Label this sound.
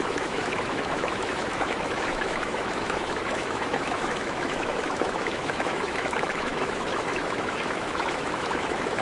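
water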